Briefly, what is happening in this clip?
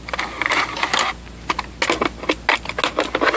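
Sharp plastic clicks and knocks from a Pioneer car cassette head unit being handled.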